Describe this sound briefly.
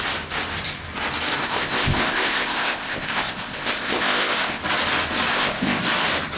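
Crinkling and rustling of knee-length plastic boot covers as they are pulled on over shoes, in irregular bursts that come and go.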